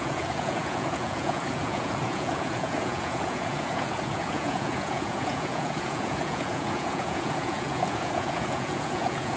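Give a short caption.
Shallow rocky creek spilling over small ledges between boulders: a steady rush and splash of running water.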